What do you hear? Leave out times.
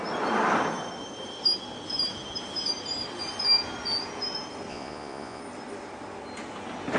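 London Underground 1996 stock train braking to a stop.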